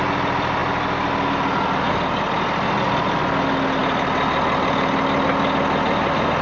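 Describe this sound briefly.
Diesel engine of a 2004 Sterling plow/spreader truck idling steadily, getting louder as the microphone moves up along the truck toward the cab.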